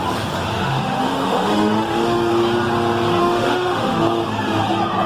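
Several demolition-derby minivan engines running and revving together, their pitches rising and falling as the vans push and ram each other.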